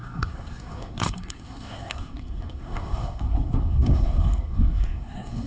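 Goat being hand-milked into a small steel tumbler: irregular squirting and handling noise, louder and rumbling in the second half, with one sharp clink about a second in.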